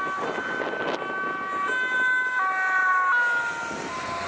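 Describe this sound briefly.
NH90 helicopter running on the ground, its main rotor and twin turboshaft engines giving a steady low drone with a whine that shifts in pitch, under gusty wind noise on the microphone.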